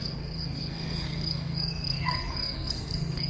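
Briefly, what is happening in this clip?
A cricket singing a steady, rapidly pulsing trill, with birds chirping now and then.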